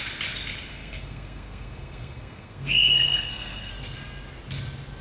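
Court sounds of an indoor netball game in a reverberant gym: footsteps and light knocks on the wooden floor, and one short high-pitched squeal about two and a half seconds in that rings on in the hall.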